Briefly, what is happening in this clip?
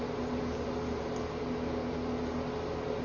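Steady machine hum holding two tones over a low rumble, as from a fan or air-conditioning unit running in a small room.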